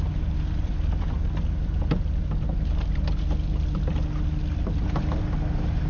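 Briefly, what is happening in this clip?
Steady low machine hum holding two low tones, the running of an idling boat engine or the water pumps at a fish-auction quay. Water splashes and churns in the live-fish tubs, with a few short knocks from handling tubs and nets.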